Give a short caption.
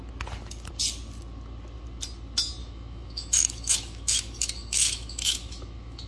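Ratchet wrench clicking in quick back-and-forth strokes as it tightens the cylinder head nuts on a Suzuki LT80's engine.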